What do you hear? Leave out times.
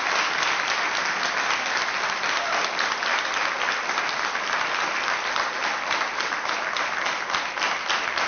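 Audience applauding.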